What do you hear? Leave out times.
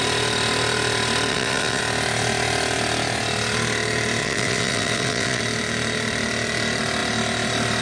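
A 1937 Evinrude Fisherman two-stroke outboard motor running steadily, driving a small boat along.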